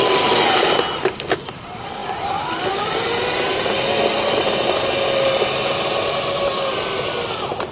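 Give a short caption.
Radio-controlled model Liebherr 634 crawler loader working: its electric motors whine, rising and falling in pitch as it drives on its tracks.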